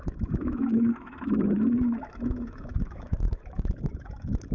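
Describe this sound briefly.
Bladed jig (chatterbait) heard underwater while being retrieved.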